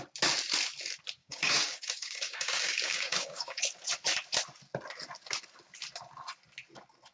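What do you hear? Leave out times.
Gold foil wrapping paper crinkling and tearing as it is stripped off a small cardboard box, in long noisy stretches. Scattered clicks and rustles follow as the box and a stack of trading cards are handled.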